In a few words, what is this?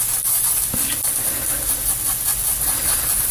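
paintbrush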